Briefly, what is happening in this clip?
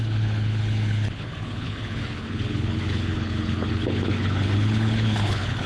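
Engine of a lifted off-road SUV running at low revs as it crawls over rocks, the revs rising and easing now and then. A few sharp knocks sound over it.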